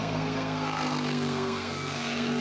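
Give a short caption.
V8 jet sprint boat running hard through a course of tight turns, its engine note shifting up and down with the throttle.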